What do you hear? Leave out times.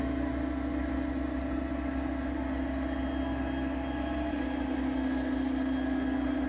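H0-scale model electric locomotive, a DB class 152, running along the layout with a steady electric hum.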